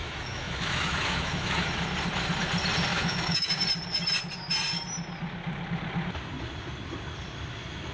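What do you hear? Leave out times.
State Railway of Thailand diesel railcar running past at close range, with its engine running and its wheels clattering over the rail joints.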